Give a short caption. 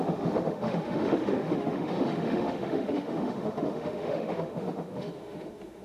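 Chicago, Aurora & Elgin interurban car 430, a 1927 Cincinnati Car Company heavyweight steel electric car, passing by with its wheels clattering over the rail joints.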